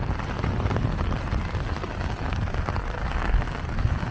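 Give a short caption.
Steady heavy rain falling on wet pavement and pattering on an open umbrella overhead, with a steady low rumble underneath.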